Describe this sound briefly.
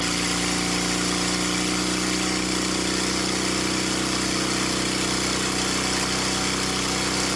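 Engine of a Timber Harvester bandsaw mill running steadily at an even speed, with a steady hiss above its low hum.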